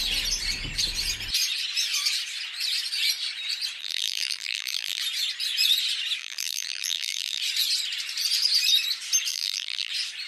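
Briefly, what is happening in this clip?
A chorus of many small birds chirping and twittering continuously in high, quick notes.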